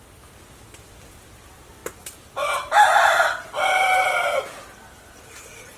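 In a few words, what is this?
rooster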